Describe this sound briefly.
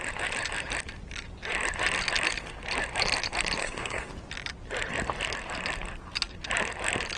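Fishing reel being cranked in, a fast whirring ratchet-like clicking in several spells of reeling with short pauses between them.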